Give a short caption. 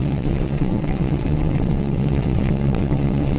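Steady low rumble of wind buffeting the microphone and a mountain bike's tyres rolling over a dirt trail.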